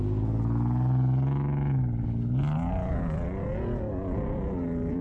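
Toyota Land Cruiser Prado's engine revving hard under load as it climbs a steep dirt slope. It comes in loudly just after the start, and its pitch rises, dips and wavers as the throttle is worked.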